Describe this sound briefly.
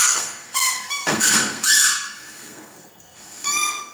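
A toddler squealing in a run of high-pitched shrieks, pitch bending up and down.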